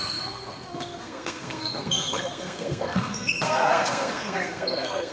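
Badminton rally: rackets striking the shuttlecock with sharp cracks every second or so, and sneakers squeaking in short high chirps on the wooden gym floor, with the echo of a large hall.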